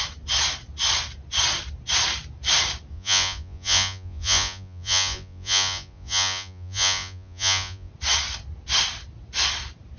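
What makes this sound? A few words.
hairbrush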